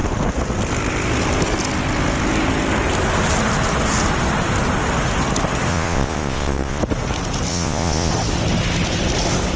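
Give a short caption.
KTM 690 SMC R's single-cylinder engine at track pace, its note rising and falling again and again as it accelerates, changes gear and slows for corners, with wind rushing over the microphone.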